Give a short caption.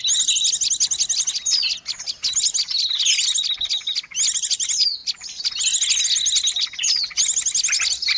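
Small-songbird lure call (suara pikat burung kecil).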